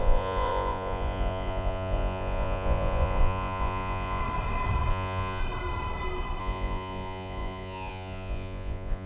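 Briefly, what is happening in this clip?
MARTA rapid-transit train pulling into an underground station and braking to a stop. Over a low rumble from the wheels.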